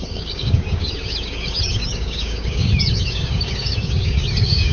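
Many small birds chirping and twittering at once, a dense overlapping chorus, over a low rumble.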